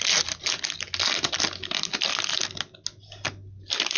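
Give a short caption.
Foil wrapper of a Topps Allen & Ginter Chrome card pack crinkling and tearing as it is ripped open by hand.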